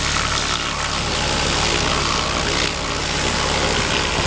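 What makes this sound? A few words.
pressure washer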